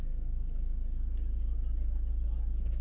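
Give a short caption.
Busy street-market ambience: a steady low rumble with faint crowd murmur beneath it.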